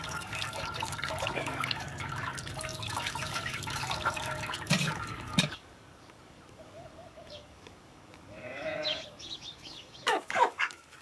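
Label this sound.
ducks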